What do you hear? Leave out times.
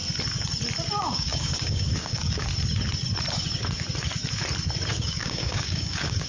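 Footsteps on a dirt path strewn with dry leaves: an irregular run of light crunches and scuffs from people walking, with a steady high-pitched hum underneath.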